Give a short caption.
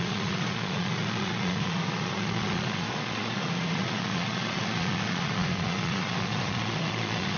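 Dingo mini tractor's engine running at a steady pitch as its rotavator turns over poultry-house floor litter, a constant low drone with a hiss over it.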